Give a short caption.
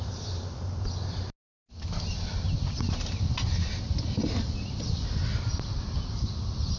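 Outdoor background with a steady low hum and a few short clicks as a phone is handled and turned around.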